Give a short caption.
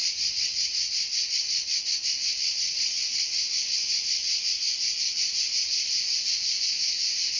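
Insects chirring in a loud, steady, high-pitched chorus.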